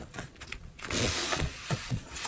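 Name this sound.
handling noise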